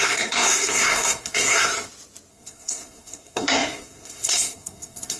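Wooden spatula scraping around the bottom of a nonstick kadai, spreading heating mustard oil for about two seconds, followed by a few light sharp knocks of the spatula against the pan.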